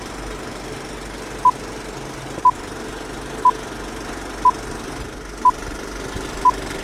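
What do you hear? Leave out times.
Old film projector running with a steady mechanical rattle, under a film-leader countdown.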